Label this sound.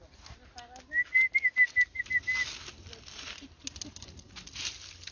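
whistle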